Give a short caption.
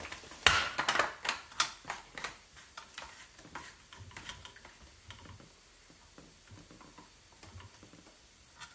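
Light plastic clicks and knocks as the threaded plastic cap is screwed by hand onto a reverse osmosis membrane housing and the housing is handled.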